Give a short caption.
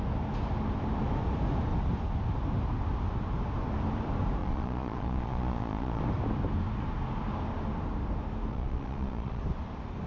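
A car being driven: steady road noise and wind rush, heaviest in the low end.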